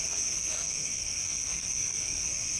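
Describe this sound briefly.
A steady, high-pitched chorus of night insects such as crickets, shrilling without a break, over a low background rumble.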